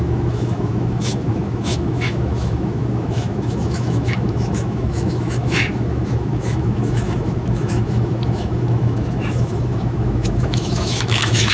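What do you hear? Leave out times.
Pencil writing on paper: a run of short, faint scratchy strokes.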